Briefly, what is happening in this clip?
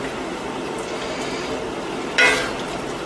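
Wooden spatula scraping and knocking against a cast iron skillet and a plate as pasta is dished out, with a few short knocks.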